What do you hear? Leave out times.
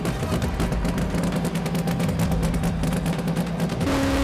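Honda-powered drag racing car's engine running with a fast, choppy crackle.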